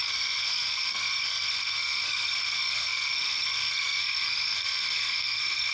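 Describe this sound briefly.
Automated paint line running.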